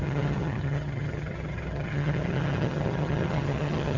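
Isuzu Trooper's 3.1 turbodiesel engine running under load, getting louder about two seconds in, as the stuck truck is driven hard in reverse in deep mud and water.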